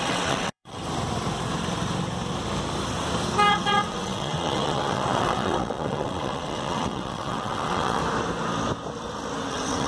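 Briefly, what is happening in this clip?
Busy road traffic of motorcycles, scooters and cars passing as a steady noise.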